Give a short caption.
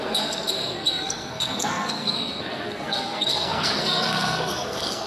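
A basketball bouncing on the court floor, with scattered knocks through the play, over the steady chatter of a large crowd and players' voices echoing in a big covered court.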